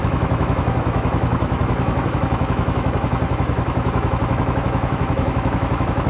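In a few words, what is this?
motorcycle engine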